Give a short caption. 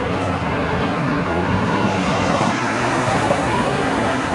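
City street traffic: cars and buses passing, their engine hum swelling and fading as each goes by.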